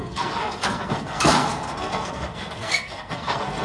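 Steel car hauler trailer deck and ramps rattling and clanking irregularly, with a louder clank about one and a half seconds in.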